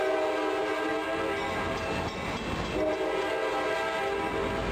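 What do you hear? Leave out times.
Amtrak passenger train's horn sounding long, repeated blasts as the train comes down street-running track.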